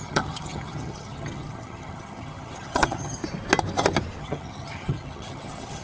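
Scattered knocks and clinks of kitchenware being handled, with a cluster of them about two and a half to three and a half seconds in, over a steady background hum.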